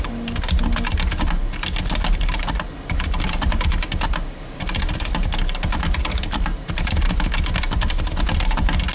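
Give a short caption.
Fast touch-typing on a custom KBD75 mechanical keyboard with Gateron Clear linear switches, PBT keycaps and a bent steel case: a quick, dense run of keystrokes at about 76 words a minute.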